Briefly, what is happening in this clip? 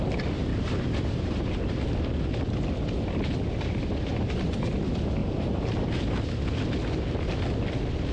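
Loud, steady wind buffeting on the microphone: a deep rumble with a crackling hiss on top.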